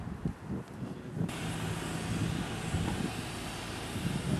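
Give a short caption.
A few sharp knocks.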